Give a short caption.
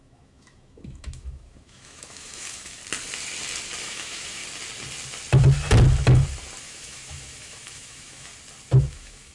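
Roti canai and eggs frying in ghee in a pan.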